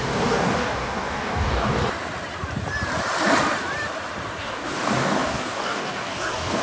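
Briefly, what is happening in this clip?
Small sea waves breaking and washing up on a coarse sand beach.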